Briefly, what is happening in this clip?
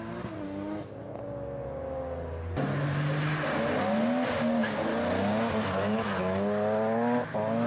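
Engine-swapped cars accelerating hard: a Nissan Skyline R34 revving up as it pulls away.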